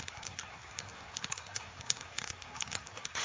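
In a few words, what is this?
hand saw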